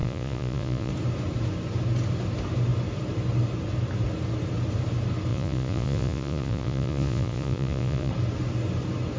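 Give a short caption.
Steady low kitchen hum from a pot of coconut-milk curry simmering on the hob, with scattered light clicks.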